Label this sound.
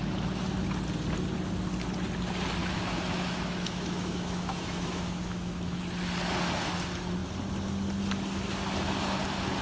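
waves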